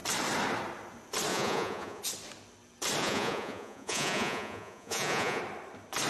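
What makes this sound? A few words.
nail gun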